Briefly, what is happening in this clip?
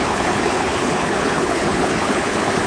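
Rocky mountain stream rushing over boulders and small cascades: a steady, unbroken rush of water.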